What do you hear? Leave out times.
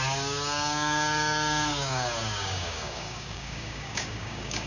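Reassembled Maruti Wagon R starter motor running free on a bench test, powered straight from battery leads.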